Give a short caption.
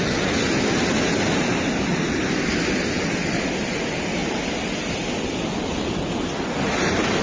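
Surf breaking on a sandy Black Sea beach.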